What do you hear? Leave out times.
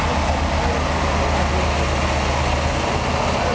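Steady low hum of the diesel-powered El Chepe passenger train idling at the platform.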